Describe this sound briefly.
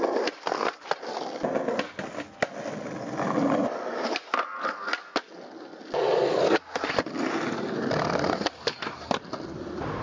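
Skateboard riding: urethane wheels rolling over pavement and concrete, broken by sharp clacks of tail pops, board slaps and landings.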